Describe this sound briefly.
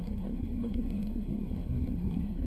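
Rally car engine idling while stationary, heard from inside the roll-caged cabin: a steady low rumble.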